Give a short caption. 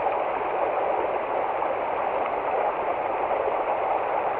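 Shallow rocky stream rushing and splashing over stones, a steady, unbroken rush of water.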